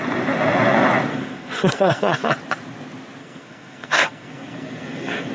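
A Toyota 4Runner's V6 engine revving as it crawls over a rutted dirt trail, swelling and then dropping away. About one and a half seconds in, a person laughs in quick short bursts close to the microphone, and a second and a half later there is a short puff of noise.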